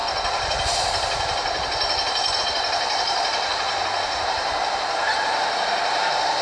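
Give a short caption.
Steady outdoor background noise, a hum and hiss growing slowly louder.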